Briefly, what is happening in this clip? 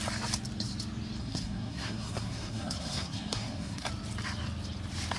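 Hands rubbing salt into dead rats in a wet stainless steel basin: scattered soft clicks, taps and wet handling noises against the metal, over a steady low hum.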